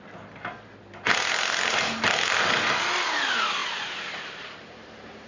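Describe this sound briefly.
Emerson EM-244 electric impact wrench running.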